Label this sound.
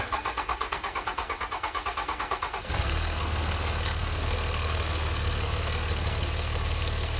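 diesel engine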